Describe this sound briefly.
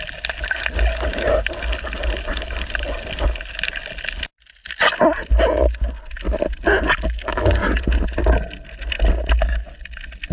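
Underwater noise picked up by a submerged camera: a steady crackling hiss.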